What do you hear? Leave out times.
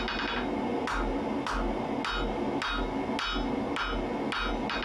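Hand hammer forging red-hot spring steel on an anvil for a knife blade, over the steady roar of the gas forge.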